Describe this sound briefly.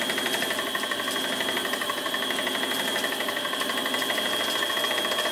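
Benchtop mini lathe running steadily while a drill bit in the tailstock chuck is fed into the spinning part, boring out a hole to the size for a pipe tap.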